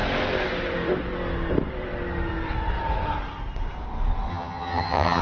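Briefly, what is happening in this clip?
McLaren 720S GT3 Evo race car's twin-turbo V8 running hard through corners, its pitch stepping down and climbing again with braking and gear changes. A few sharp cracks cut through it.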